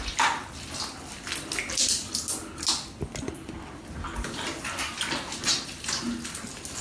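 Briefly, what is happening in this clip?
Hands washing a wet small dog in a bathtub: irregular splashes of water and rubbing of soaked fur.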